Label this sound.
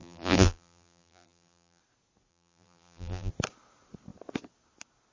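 rustling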